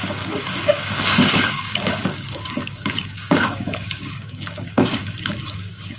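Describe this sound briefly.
Beef in black pepper sauce cooking in a pan.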